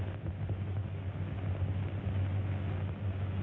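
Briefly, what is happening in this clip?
Steady hiss with a low hum: the surface noise of an old optical film soundtrack.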